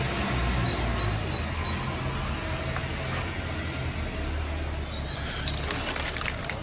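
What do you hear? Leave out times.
A motor vehicle's engine running with a steady low rumble.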